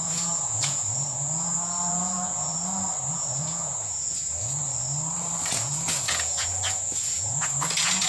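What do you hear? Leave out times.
Insects droning with a steady high-pitched buzz, faint.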